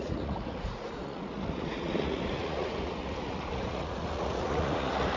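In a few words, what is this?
surf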